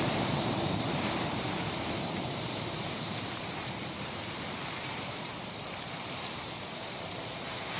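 A low, noisy rumble from a volcanic fissure eruption with wind buffeting the microphone, fading slowly over the first half and then holding steady.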